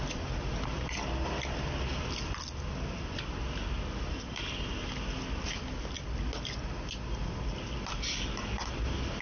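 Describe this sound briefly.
A person chewing food close to the microphone, with a metal spoon clicking and scraping against a plastic food container at scattered moments.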